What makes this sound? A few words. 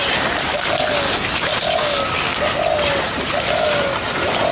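bird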